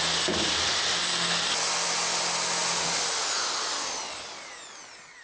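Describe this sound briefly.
Electric drill with a wire wheel brush spinning at full speed, scouring rust off the sheet-metal door pillar.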